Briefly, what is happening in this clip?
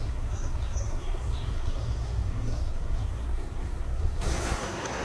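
Rural roadside ambience.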